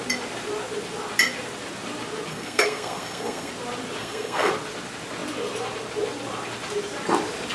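A metal fork clinking against a plate, a few faint sharp clinks in the first three seconds, one of them ringing briefly. A short soft murmur comes a little past halfway.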